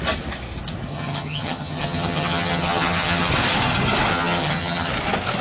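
Bulldozer's diesel engine working hard as it climbs onto a flatbed truck, with scattered knocks and clanks. The noise grows louder and fuller about two and a half seconds in and drops off sharply near the end.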